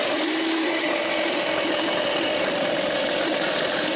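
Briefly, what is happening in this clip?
Bandsaw running steadily while its blade cuts through a thin steel knife blank, a constant machine hum with a dense, hissy cutting noise over it.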